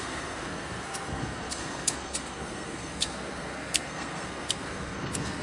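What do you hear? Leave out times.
GE diesel locomotives with V16 engines rumbling steadily at low power as they creep along at low speed, with many short sharp ticks throughout.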